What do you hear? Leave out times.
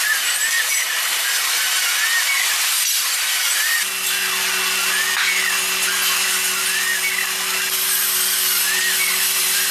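MIG/MAG welding arc on steel pipe, crackling and hissing steadily.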